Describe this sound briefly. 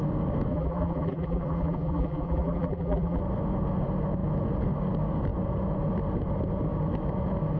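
Racing powerboat's engine running at high speed, a steady loud drone over the rush of water and wind.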